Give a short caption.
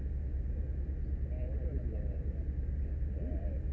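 A steady low engine rumble, typical of a fire engine idling on scene, under faint, indistinct voices.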